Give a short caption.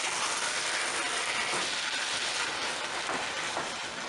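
Gajrela (grated-carrot halwa cooked with ghee) sizzling faintly in a pan while a spatula stirs it, with a few soft scrapes. The sizzle fades steadily.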